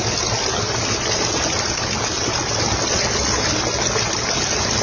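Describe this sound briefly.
Water falling and splashing into a pool.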